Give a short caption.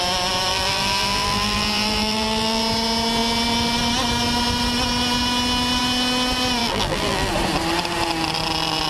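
Parilla two-stroke kart engine at racing speed, heard from on board.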